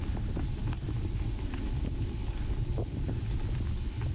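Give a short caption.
Wind buffeting the microphone of a camera on a moving bicycle: a loud, steady low rumble with scattered faint ticks.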